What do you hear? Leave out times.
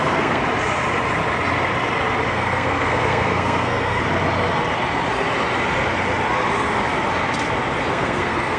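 Steady hubbub of a crowd, indistinct voices blending into one continuous murmur.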